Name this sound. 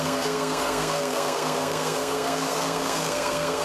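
monster truck engine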